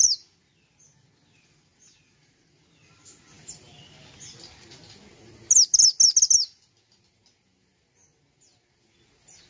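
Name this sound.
minivet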